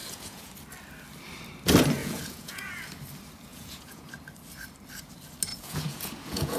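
Metal hand tools and a cast brake caliper being handled on a workbench: a sharp knock about one and a half seconds in, a short squeak, then scattered ticks and quicker clicking and scraping that build near the end.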